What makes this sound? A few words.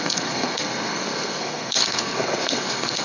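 keyboard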